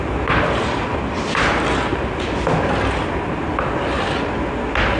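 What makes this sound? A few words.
chalk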